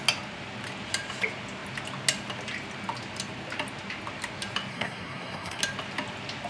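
Metal spoon stirring thin yogurt in a ceramic bowl: soft wet stirring with irregular light clinks of the spoon against the bowl, a few each second.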